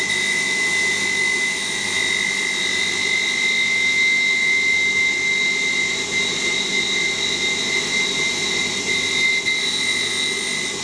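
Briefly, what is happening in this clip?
Small CNC lathe turning Victorian Ash timber with a carbide insert: steady machining noise of the running spindle and the cut.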